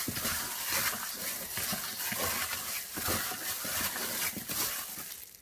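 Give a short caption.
A plastic-gloved hand kneading raw chicken wings with a dry spice rub in a bowl: the glove crinkles and rustles and the meat squishes.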